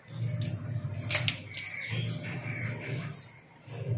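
Birds chirping in the background: short, high chirps repeated every half second to a second, with a couple of sharp clicks about a second in and a low hum underneath that drops out twice.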